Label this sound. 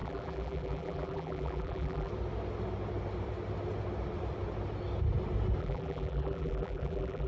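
background hum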